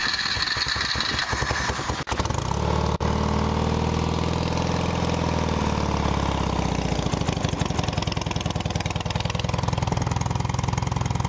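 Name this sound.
motorcycle exhaust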